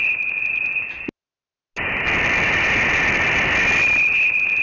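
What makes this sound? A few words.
radio static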